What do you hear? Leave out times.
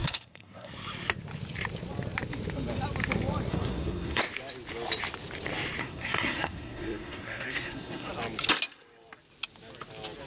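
Sharp metallic clicks and clacks of an M32 40mm revolver-type grenade launcher being handled and loaded, its frame opened and cylinder worked, about a dozen separate clicks with a low wind rumble underneath.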